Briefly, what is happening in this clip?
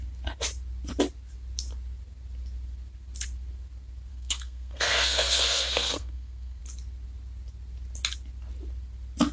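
Close-up eating sounds of an ice cream cone: scattered crisp crunches and clicks of a black wafer cone being bitten, with soft wet chewing between them.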